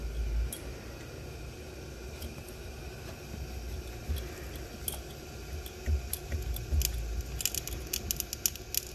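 Handling sounds of an underwater cable connector being worked onto its port on the ROV: scattered small clicks and rubbing of the connector and cables against the frame, with a quicker run of ticks about seven and a half seconds in.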